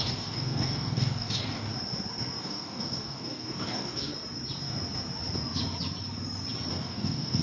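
Steady high-pitched drone of insects, with several short chirps falling in pitch scattered through it.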